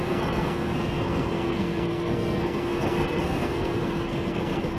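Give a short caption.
Suzuki GSX-R750 inline-four engine running at a steady cruise, its note drifting slowly lower, under heavy wind noise on the helmet camera's microphone.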